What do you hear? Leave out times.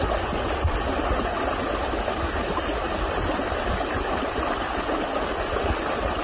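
Small forest stream running over a low step of stones: a steady rush and splash of water.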